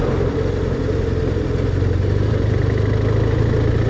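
BMW R1200RT's boxer-twin engine running steadily while the motorcycle is ridden, under road and wind noise, its note growing a little louder about two seconds in.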